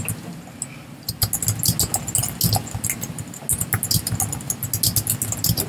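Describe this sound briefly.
Typing on a computer keyboard.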